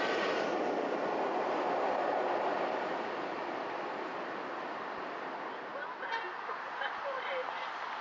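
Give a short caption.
Virgin Trains passenger train running through the station without stopping.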